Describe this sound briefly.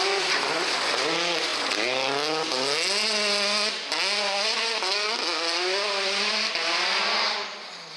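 Turbocharged four-cylinder rally cars (Peugeot 208 T16s) driven flat out past the stage, one after another, engines revving hard and dropping back through quick gear changes over and over.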